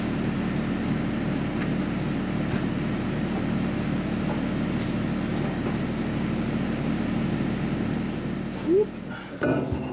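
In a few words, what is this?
farm machinery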